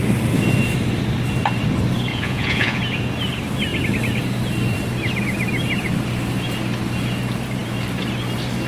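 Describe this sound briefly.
A steady low engine drone in the background.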